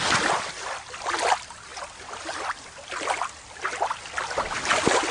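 Shallow water lapping and sloshing at the shore in uneven swells.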